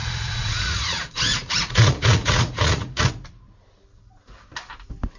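Cordless drill driving a screw into wall panelling. It runs steadily for about a second and a half, then gives several short bursts as the screw is seated, and stops about three and a half seconds in.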